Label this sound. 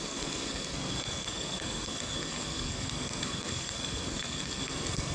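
insects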